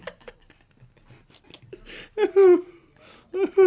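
A man laughing: after a quiet start, a loud high laugh falling in pitch about halfway in, then two shorter falling laughs near the end.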